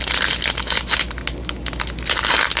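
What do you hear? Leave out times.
Foil trading-card pack wrapper crinkling and crackling as it is handled and torn open, with many small sharp crackles.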